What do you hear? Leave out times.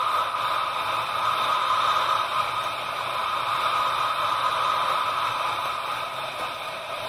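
Steady scraping hiss of a board or skis sliding down packed snow.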